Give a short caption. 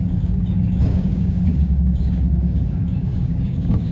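Blue Bird Vision school bus engine running as the bus drives, heard from inside the bus.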